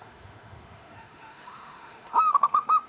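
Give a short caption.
Zebra dove cooing.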